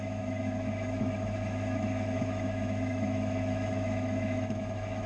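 Boxford metalworking lathe running under power: a loud, steady mechanical hum with a higher whine over it, its gear shaft turning in a newly fitted brass bush.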